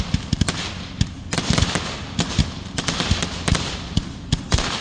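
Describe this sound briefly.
Fireworks going off: a rapid, irregular run of sharp bangs and crackles, coming in clusters with short gaps.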